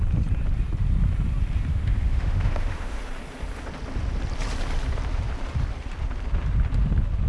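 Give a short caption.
Wind buffeting the microphone during a fast mountain-bike descent, a heavy low rumble, mixed with tyre noise and scattered sharp clicks and rattles from the bike on rough dirt trail.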